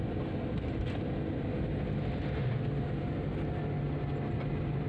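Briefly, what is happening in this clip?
Car driving at a steady speed, heard from inside the cabin: a steady engine and road drone with a low hum.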